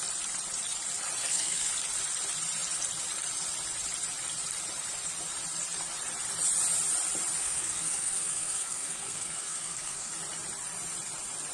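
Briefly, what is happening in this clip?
Raw Bombay duck fish dropped into hot mustard oil in a wok.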